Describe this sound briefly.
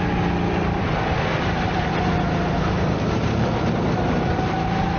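Go-kart engine running continuously, its pitch rising and falling as the revs go up and down with throttle changes.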